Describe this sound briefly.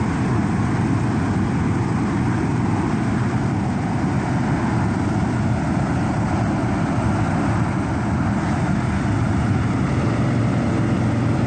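A row of propane flame-weeding burners on a tractor-drawn boom firing with a loud, steady rush, over a tractor engine running steadily.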